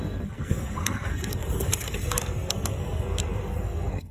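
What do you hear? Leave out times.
Paper bag and plastic wrapper rustling and crinkling as hands open them, with many small sharp clicks over a steady low rumble.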